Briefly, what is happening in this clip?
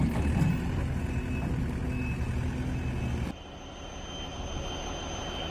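Takeuchi TL240 compact track loader's diesel engine running.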